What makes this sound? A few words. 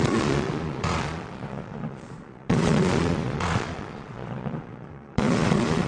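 firework cake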